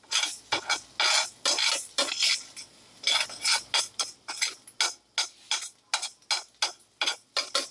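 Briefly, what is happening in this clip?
A utensil stirring and scraping in a pot and frying pan on the stove: rapid, irregular clinks and scrapes against the cookware, with a few brief pauses.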